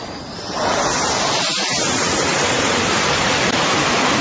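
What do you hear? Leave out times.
Jet engine noise on an aircraft carrier flight deck.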